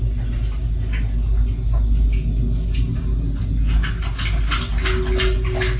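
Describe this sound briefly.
A pet slurping up water.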